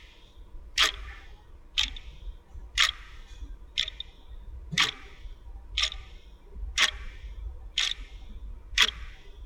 Sound effects > Objects / House appliances
Clock Ticking(echo)
Clock ticking with a slight echo. Recorded with Rode NT1a microphone.
Ticking, Tick, Clock